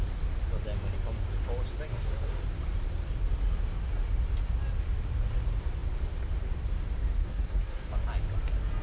Quartiere VI Tiburtino, Roma, Włochy - In park @ Villa Mercede - binaural
Walk in the park @ Villa Mercede Biblioteca
Roma, Italy, 1 July